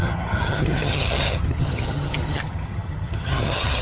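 Gloved hands crumbling a lump of dug soil, faint rustling with a scatter of small crackles and clicks, busiest about a second in.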